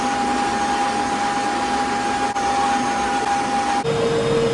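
Wall-mounted hotel hair dryer on a hose, running: a steady rush of air with a motor whine. About four seconds in, the whine steps down to a lower pitch.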